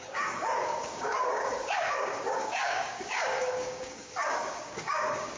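A dog barking over and over in quick succession, about nine barks roughly two-thirds of a second apart.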